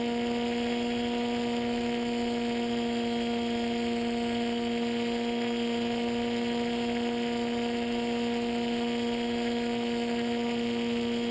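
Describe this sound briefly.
RC model plane's motor and propeller droning at a steady pitch, heard from a camera on board the plane, with rushing air noise over it.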